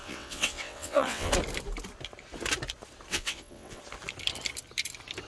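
Scattered clicks, taps and rustling inside a car as the driver settles into her seat, with a dull low thump about one and a half seconds in.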